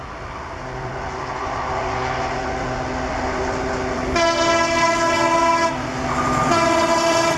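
ALCO diesel locomotive approaching with a train, its engine and wheel noise growing steadily louder, then sounding its horn in two long blasts, the second one sliding slightly lower in pitch near the end as the locomotive nears.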